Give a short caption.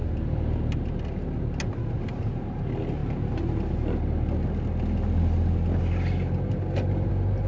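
Car engine and road rumble heard from inside a moving car in city traffic. The engine note climbs steadily as the car accelerates.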